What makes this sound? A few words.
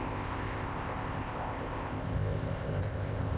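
traffic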